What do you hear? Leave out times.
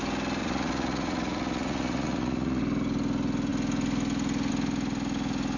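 John Deere 425 riding mower's 20 hp liquid-cooled V-twin engine running.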